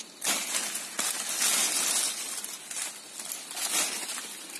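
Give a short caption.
Footsteps crunching through dry leaf litter and brushing through undergrowth.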